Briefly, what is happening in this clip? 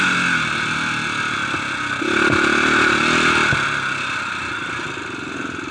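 Dirt bike engine being ridden hard on a rough trail, revving up and dropping back again and again. Scattered sharp knocks and rattles come through as the bike goes over the rough ground.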